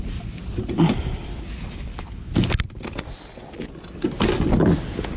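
Steady low rumble of wind on the microphone, with a few knocks and rustles of handling as a hook is worked out of a tautog's mouth in a kayak. The sharpest knocks come about two and a half seconds in, and a longer rustle follows near the end.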